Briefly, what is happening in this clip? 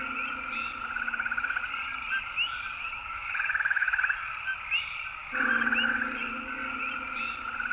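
A night chorus of animal calls, frog-like.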